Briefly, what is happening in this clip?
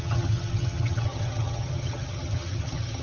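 A steel pot of broth boiling hard with the lid off, a steady bubbling, with a few light knocks of chopsticks against the pot.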